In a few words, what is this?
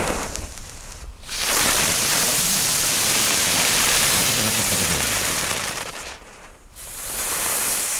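firework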